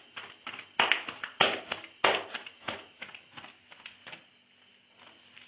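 Hands slapping and patting the dough of a stuffed radish paratha to stretch it thin, with no rolling pin. There is a run of sharp slaps about every half second, easing to lighter taps after about three seconds.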